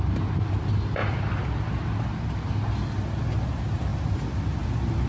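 Steady low rumble of distant car engines at a drift circuit, with a short sharp click about a second in.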